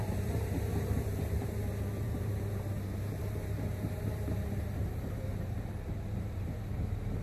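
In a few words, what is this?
track loader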